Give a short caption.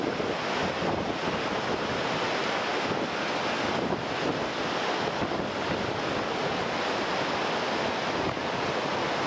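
River rapid: whitewater rushing over and around boulders, a steady dense rush.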